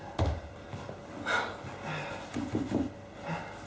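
Heeled shoes stepping on a wooden stage floor, the last of a series of steps falling shortly after the start, then a soft breathy rustle and small faint movement sounds as the walker kneels at a plastic tub.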